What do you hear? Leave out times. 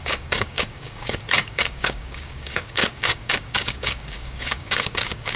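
Tarot deck being shuffled by hand.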